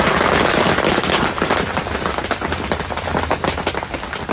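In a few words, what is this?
rain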